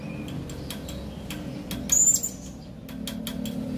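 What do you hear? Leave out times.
Male blue-crowned hanging parrot (serindit) calling.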